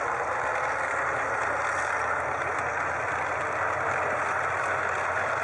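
Tracked light tank driving across snow, its engine running steadily.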